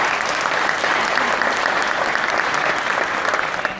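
Audience applauding, with loud sharp claps from one person close by standing out over the crowd's clapping; the applause dies away near the end.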